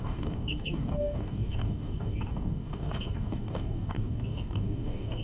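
Baby chicks peeping: short high peeps in quick pairs and triplets, over a steady low rumble. A single sharp knock about four seconds in.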